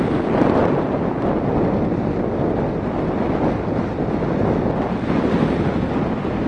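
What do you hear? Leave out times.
Wind buffeting the microphone while an ATV runs steadily along a gravel trail, with its engine and tyre noise under the rush.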